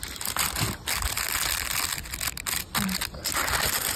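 Plastic packaging of flower bulbs crinkling and rustling as it is handled: a dense crackle broken by a few short pauses.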